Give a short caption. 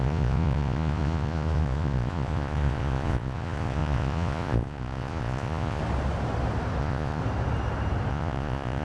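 Steady street traffic noise, with the low drone of motor vehicle engines running nearby.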